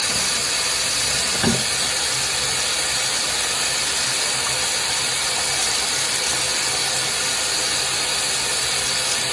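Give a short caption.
Bathroom sink faucet running steadily while hands are washed under it.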